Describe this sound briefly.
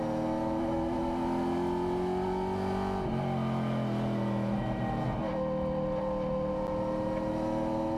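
Race car engine at high revs, heard loud and close, its pitch climbing slowly.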